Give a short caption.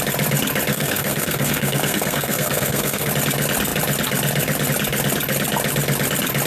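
Model flame-eater (vacuum) engine, built as a Lanz Bulldog tractor, running fast with a rapid, even clatter while it drives a belt-driven model Stuart oil field pump and generator.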